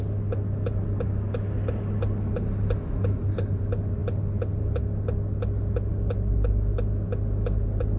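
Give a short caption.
Turn-signal indicator of a stopped 2020 Chrysler Pacifica Hybrid ticking in an even, steady rhythm inside the cabin, over the low steady hum of the car's hybrid drivetrain.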